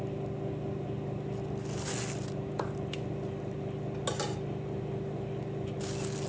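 Plastic bread bag crinkling and rustling in a few bursts, then two sharp knocks near the end, over a steady low hum.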